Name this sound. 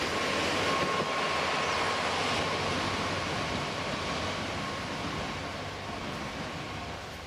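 train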